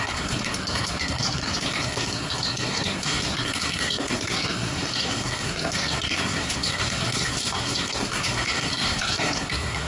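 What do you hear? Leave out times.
Spoonfuls of batter deep-frying in hot oil in a stainless steel pot, sizzling and crackling steadily.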